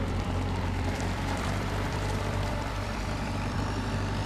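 John Deere diesel engine of a 1992 Bateman Hi-Lo 2001 self-propelled crop sprayer running steadily as the machine drives past.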